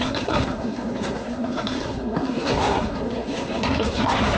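Wooden spoon stirring thick, cheesy macaroni in a metal pot: faint, wet squishing, with a few louder strokes about half a second, three and four seconds in, over a low steady hum.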